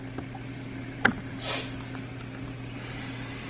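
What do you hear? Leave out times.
Steady electrical hum of running aquarium pumps and powerheads.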